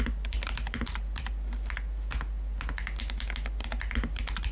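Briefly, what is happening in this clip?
Fast typing on a Zuoer64 mechanical keyboard fitted with clicky Gray Wood switches.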